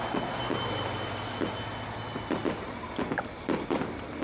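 Fireworks going off overhead: a string of sharp pops and bangs at irregular intervals, a fraction of a second to about a second apart, over a low steady hum.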